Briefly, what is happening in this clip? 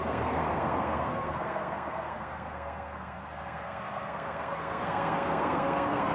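Highway traffic.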